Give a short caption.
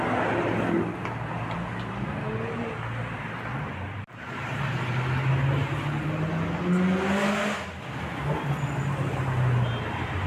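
Cars driving past one after another, engines revving and rising in pitch as they accelerate through the gears.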